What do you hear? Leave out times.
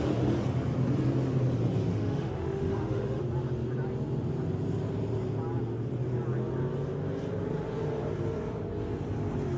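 Several dirt-track limited modified race cars running laps, their engines revving up and easing off as they pass, with several engines heard at once and the pitch rising and falling again and again.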